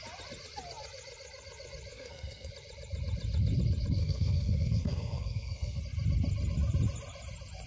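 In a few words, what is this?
wind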